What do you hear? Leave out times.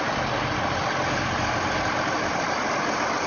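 International Harvester 4386 articulated four-wheel-drive tractor's diesel engine running steadily.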